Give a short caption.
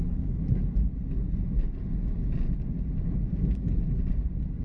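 Steady low rumble of a moving vehicle's engine and tyres on the road, with an occasional knock from a bump.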